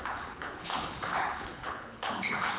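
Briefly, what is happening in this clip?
Table tennis rally.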